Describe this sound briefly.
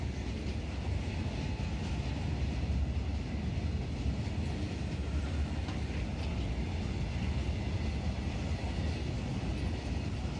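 Open-top freight wagons rolling past at close range. Steel wheels on rail make a steady, heavy rumble, with scattered clacks over the rail joints.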